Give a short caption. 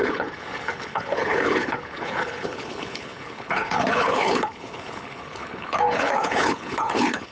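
Chicken curry frying in a pot.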